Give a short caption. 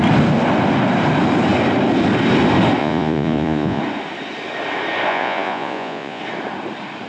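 Jet engines of a Boeing 737 airliner running, a loud steady rush.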